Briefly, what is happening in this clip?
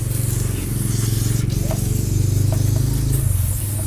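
Water spraying from a garden hose nozzle onto a small wet dog.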